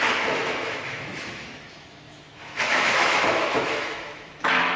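A knife sawing through a foam pool noodle: three long cutting strokes, each fading out over about a second.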